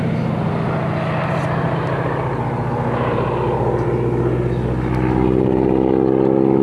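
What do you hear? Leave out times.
A de Havilland Canada DHC-2 Beaver's Pratt & Whitney R-985 Wasp Junior nine-cylinder radial engine and propeller during low flypasts.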